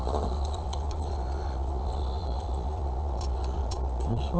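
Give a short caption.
A steady low background hum, with faint ticks and rustles of paper and yarn being handled.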